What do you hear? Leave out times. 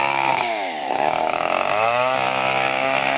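Stihl 070 chainsaw's big two-stroke engine at full throttle, ripping lengthwise along a kenanga log on a freshly filed Oregon chain.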